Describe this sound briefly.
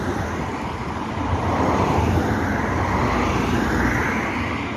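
Road traffic: cars passing one after another, their tyre and engine noise rising and falling in slow swells, over a steady low hum.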